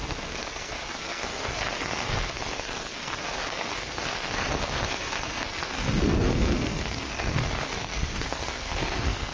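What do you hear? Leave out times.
Heavy rain pouring steadily.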